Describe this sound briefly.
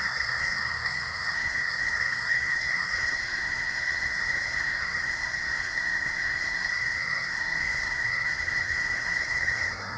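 Electric mini bike's 48 V, 2 kW motor and chain drive whining steadily at full throttle during a top-speed run.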